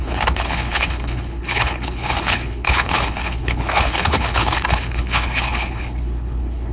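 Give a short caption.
Dry crisp rice cereal flakes crackling and crunching as a coated candy stick is rolled and pressed through them, in a dense run of small crackles and snaps.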